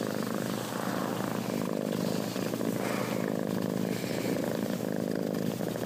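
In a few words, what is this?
cat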